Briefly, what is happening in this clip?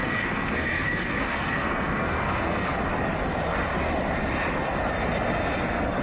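Jet airliner engines.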